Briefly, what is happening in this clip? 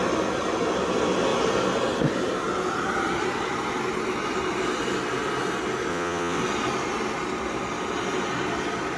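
Pressurised kerosene pump stove burner running on waste cooking oil, a steady hiss of burning vapour under a kettle.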